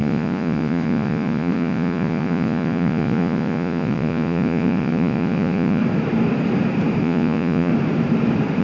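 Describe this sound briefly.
Cabin noise of an E7-series Shinkansen running at speed, with a faint whine rising slowly in pitch.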